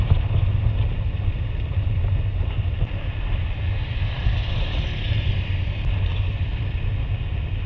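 Wind buffeting the microphone of a camera on a moving bicycle, a steady low rumble with tyre and road hiss over it. The hiss swells for a couple of seconds about halfway through.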